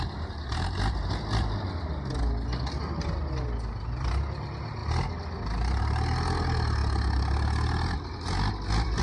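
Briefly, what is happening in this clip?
Farm tractor's diesel engine working under load as its front dozer blade pushes soil and brush, its note swelling and easing as the load changes, with scattered cracks and knocks.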